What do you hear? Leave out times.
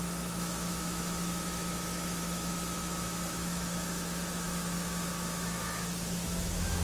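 Doosan DNM 5700L vertical machining center milling Ti-6Al-4V titanium under flood coolant with a half-inch chamfer mill: a steady hiss of coolant spray over a steady whine from the spindle and cutter.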